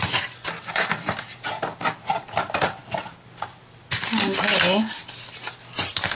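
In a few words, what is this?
wooden pieces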